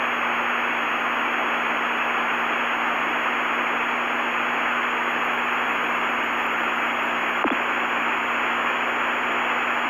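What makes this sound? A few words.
radio static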